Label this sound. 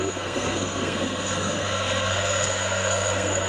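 tractor engine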